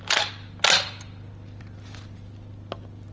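Two sharp clicks about half a second apart, about half a second in, and a faint tick near the end: handling noise from a Panzer BP-12 bullpup shotgun as it is brought up to the shoulder to fire.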